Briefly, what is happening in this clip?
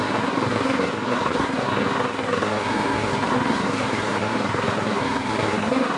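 Homemade tractor's small petrol engine running steadily while the hydraulic front-loader cylinders are worked.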